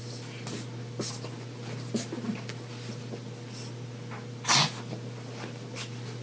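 Two Pekingese dogs playing on carpet: faint scuffles and soft clicks, then one short sneeze-like snort from a dog nearly five seconds in.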